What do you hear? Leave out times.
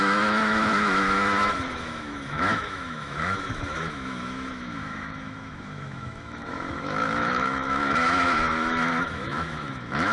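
Dirt bike engine revving under hard throttle and easing off, its pitch climbing and dropping again several times as it is ridden along a dirt track, with scattered sharp knocks.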